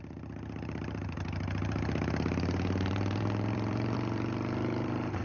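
Motorcycle engine fading in and running, its pitch climbing slowly for a few seconds, then dropping back about five seconds in and holding steady.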